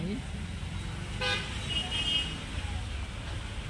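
Low, steady road-traffic rumble with a short, high vehicle horn beep about two seconds in, following a brief toot a moment before.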